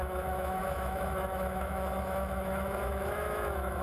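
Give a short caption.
Powerboat engine running steadily at speed, heard from on board over the rush of the hull through the water.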